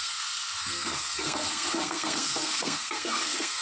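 Tomato, onion and green chilli masala sizzling in oil in a large metal pan. A wooden spoon stirs and scrapes against the pan in repeated strokes from about a second in.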